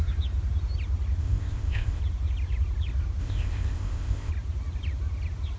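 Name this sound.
crow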